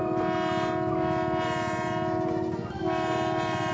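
Odong-odong mini tourist train sounding its train-style horn in two long, steady blasts with a short break about two and a half seconds in, its engine pulsing underneath.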